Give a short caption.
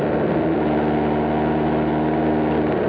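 Motorcycle engine under way, heard from the bike itself while riding.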